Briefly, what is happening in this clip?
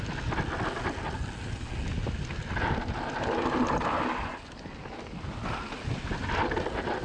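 Wind rushing over an action camera's microphone during a fast mountain-bike descent, mixed with the rolling crunch and rattle of tyres on a dry dirt trail.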